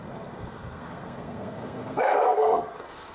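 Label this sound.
dog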